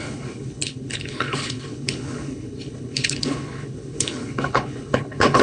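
Scattered light clicks and rattles of a heat gun's cord and plug being handled, with a few sharper knocks near the end as the plug goes into a wall outlet. A low steady hum runs underneath.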